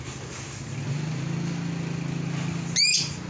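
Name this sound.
lovebird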